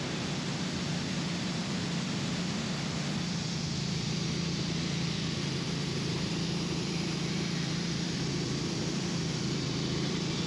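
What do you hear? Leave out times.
Bandsaw mill motor running steadily under load as the mill saws along a log, with its spiked PreCutter wheel scraping a groove through the bark ahead of the blade.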